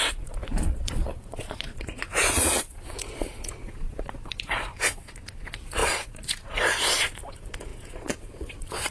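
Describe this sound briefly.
A person biting and chewing soft durian flesh, with many irregular mouth clicks and smacks throughout.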